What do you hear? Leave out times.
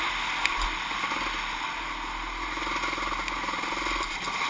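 Kawasaki KX500 two-stroke dirt bike engine running under load, heard from the rider's helmet camera.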